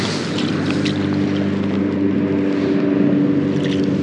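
A steady, low motor hum holding one even pitch, with a light haze of wind and a few faint clicks.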